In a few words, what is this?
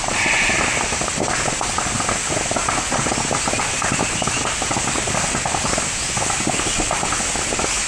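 fire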